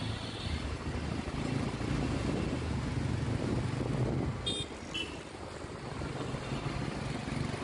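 Motorcycle running at riding speed through street traffic, a steady low engine hum over road noise. A short horn toot sounds about four and a half seconds in.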